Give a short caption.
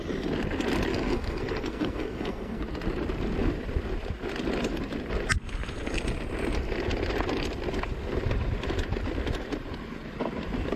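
Wind rushing over the microphone and mountain bike tyres rumbling over a dirt trail on a fast downhill run.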